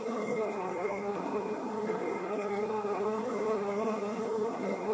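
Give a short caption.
Hitachi ZX125W wheeled excavator's engine and hydraulics running steadily as heard from inside its cab: a constant hum with a mid-pitched whine that wavers slightly as the bucket grades crushed stone.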